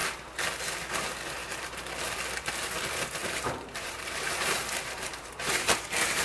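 Plastic bread bag crinkling as it is handled and opened: a continuous rustle with a few louder crackles.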